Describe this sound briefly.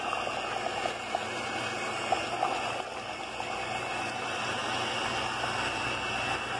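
Electric hand mixer running steadily, its motor humming as the beaters churn a thick mash of ripe bananas into a smooth pulp.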